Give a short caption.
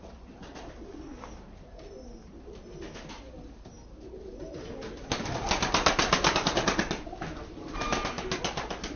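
Domestic pigeons cooing in a loft.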